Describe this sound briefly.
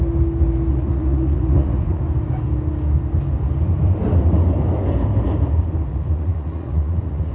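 Metro Transportes do Sul light-rail tram running, heard from inside the car: a steady low rumble.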